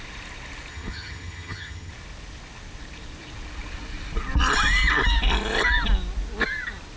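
Birds calling: a few faint calls early on, then a loud burst of several arched, harsh calls about four and a half seconds in, lasting around two seconds.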